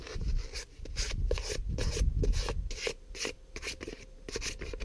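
Abrasive paper rubbed back and forth along an ash hammer handle, sanding the wood smooth: quick scratchy strokes, about three a second.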